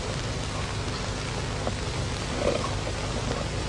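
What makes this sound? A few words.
bongo drums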